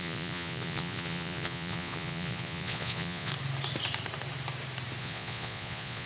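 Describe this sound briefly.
Steady rain falling, with scattered drops ticking sharply, likely on an umbrella.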